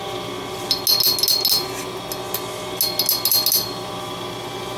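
Light metallic clicks and clinks in two short, irregular flurries, about a second in and again about three seconds in, from a screwdriver and small metal parts being handled on a workbench. A steady faint hum runs underneath.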